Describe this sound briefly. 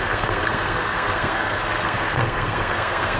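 Wind rushing over the microphone and road rumble from a moving electric kick scooter.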